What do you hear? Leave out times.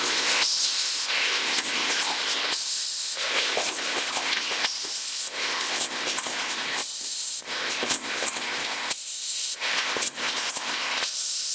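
Automatic rotary dropper-bottle filling and capping machine running.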